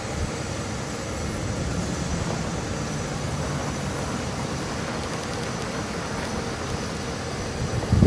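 The 1999 Chevrolet 3500's 7.4-litre gas V8 running steadily as the truck drives slowly across the yard, under a steady hiss of outdoor noise. Two short low thumps come near the end.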